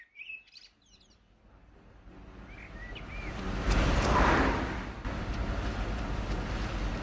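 Birds chirping, then an old car's engine approaching and growing louder, peaking about halfway and then running steadily with a low rumble. A few sharp clicks come near the end.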